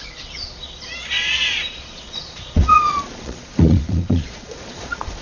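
A crow caws once, a harsh call, with a few small bird chirps around it. Dull thumps follow about two and a half and three and a half seconds in, the loudest sounds here.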